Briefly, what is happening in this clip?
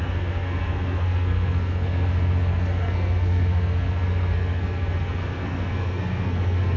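Steady low rumble of a cruise ship under way, heard out on a cabin balcony, with a haze of open-air noise over it.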